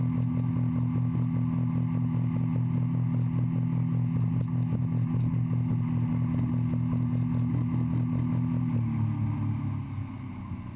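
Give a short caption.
Honda 50 hp four-stroke outboard running steadily at high throttle under the load of towing an inflatable ring, with the rush of the boat's wake.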